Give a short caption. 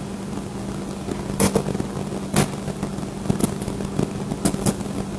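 Near-quiet room with a faint steady hum and a handful of short, scattered clicks and taps, irregularly spaced.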